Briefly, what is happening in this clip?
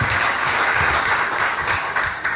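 Audience applauding: many people clapping at once, steady.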